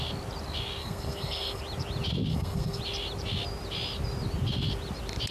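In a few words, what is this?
songbird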